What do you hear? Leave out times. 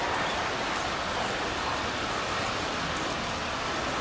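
Steady hiss of light rain falling.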